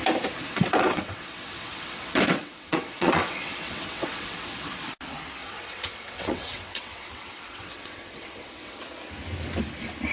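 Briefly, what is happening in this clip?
Sharp knocks and clanks of hand tools and metal parts being handled.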